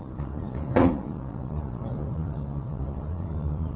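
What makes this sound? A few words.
knock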